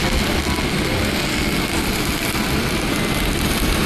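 Chicken and pork kebabs sizzling in a frying pan: a steady hiss with small crackles.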